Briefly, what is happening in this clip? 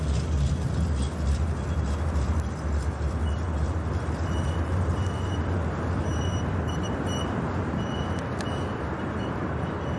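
71-623.02 (KTM-23) low-floor tram running past on its rails: a steady low rumble of wheels and running gear, with faint short high whining tones coming and going.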